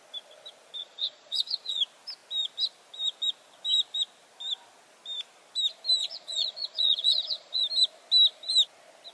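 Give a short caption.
Baby chick peeping.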